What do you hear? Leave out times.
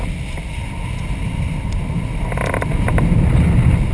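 Wind buffeting the microphone of a camera mounted on a kitesurfing kite in flight: a low rumble that swells and fades several times.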